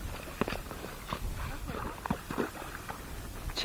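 A horse walking through shallow creek water: faint, irregular hoof splashes and clicks over a low rumble of wind.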